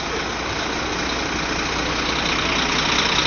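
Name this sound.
truck engine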